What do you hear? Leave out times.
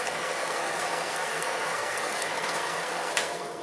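Wort recirculated by the mash pump splashing steadily from the return hose onto the grain bed in the brew-in-a-bag kettle, with a faint pump hum underneath.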